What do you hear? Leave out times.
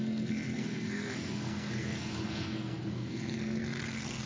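Engines of several vintage-class dirt-track race cars running together on the track: a loud, continuous drone that holds a fairly steady pitch.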